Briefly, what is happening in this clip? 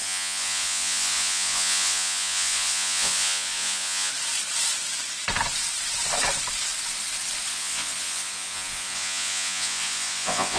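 Lamb pieces and a soy sauce and sugar glaze sizzling steadily in a frying pan, with a few short sharp knocks now and then.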